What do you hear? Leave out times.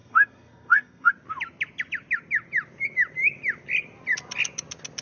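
Male cucak ijo (green leafbird) singing in bursts: fast runs of repeated chirps and whistled notes, many sliding down in pitch, broken by short pauses between phrases.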